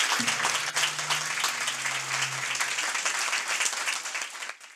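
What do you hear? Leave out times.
An audience applauding.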